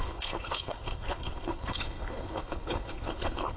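Close-miked chewing of boneless chicken feet in sauce: a quick, irregular run of wet mouth clicks and smacks, with a few sharper ones in the middle.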